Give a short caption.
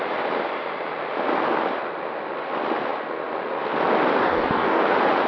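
Onboard sound of a radio-controlled Cessna 188 model plane in flight.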